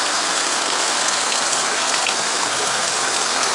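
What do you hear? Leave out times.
Steady rushing hiss of stream water flowing through a narrow rock channel.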